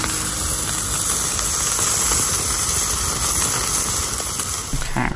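Burger patty sizzling on a steel grill grate over a wood fire: a steady hiss with a few faint crackles.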